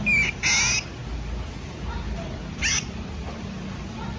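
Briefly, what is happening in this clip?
A white rodent squealing in distress as a ball python constricts it.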